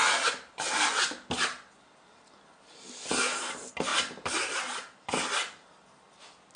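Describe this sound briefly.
Plastering trowel scraping a thin coat of decorative plaster onto a board.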